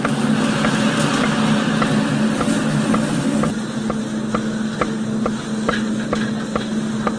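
Large knife slicing raw meat into thin strips on a wooden cutting board, the blade knocking the board with each cut, about twice a second, over a steady low hum.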